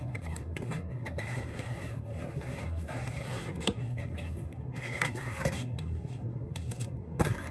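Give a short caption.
An album's packaging being handled and opened by hand: scraping and rustling of card and wrapping, with a few sharp clicks, over a steady low hum.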